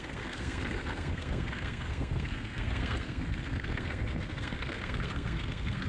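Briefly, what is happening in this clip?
Mountain bike riding over a rocky, gravelly trail: tyres crunching on loose stones with constant clatter and knocks from the bike, and wind buffeting the microphone.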